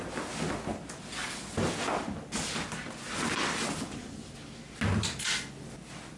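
Cardboard blender box and shopping bag handled and set down on a kitchen counter: rustling with several knocks and thumps, the loudest a sharp thump about five seconds in.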